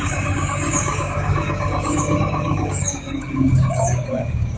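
Mobile crane's diesel engine running steadily with a low hum. Short high chirps, falling in pitch, repeat every half second to a second over it.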